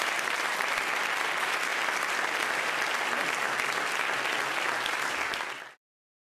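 Audience applauding steadily after a spoken-word poem, the applause cut off abruptly about five and a half seconds in.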